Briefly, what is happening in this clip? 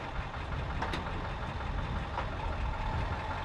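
2020 Ford F-250 pickup's engine idling steadily.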